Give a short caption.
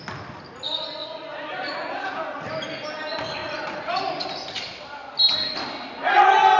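Live basketball game on a hardwood gym floor: the ball bouncing, and players calling out and chattering throughout, echoing in the hall.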